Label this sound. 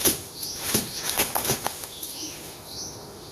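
leaves and twigs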